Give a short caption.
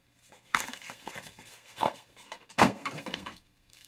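Trading-card box and its plastic packaging being handled on a table: a few knocks and rustles.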